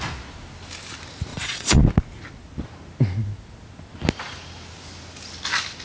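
Handling noise on a handheld camera's microphone: rustling and a few sharp knocks, the loudest about one and a half seconds in and another about four seconds in.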